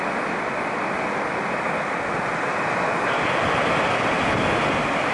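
Sea surf breaking on rocks below, a steady rush of water mixed with wind on the microphone, swelling a little about halfway through.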